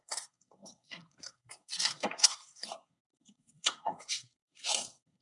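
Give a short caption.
Scissors snipping through patterned paper, short crisp cuts coming in irregular runs with brief pauses between them.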